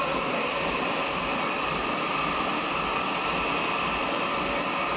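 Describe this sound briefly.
Machinery running with a steady whir: an even mechanical noise with a few faint steady tones and no change or stop.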